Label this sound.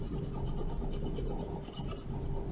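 crayon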